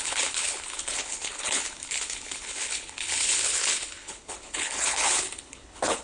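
Clear plastic wrapping crinkling and rustling as it is handled and pulled out of a small cardboard box, with a couple of sharper crackles.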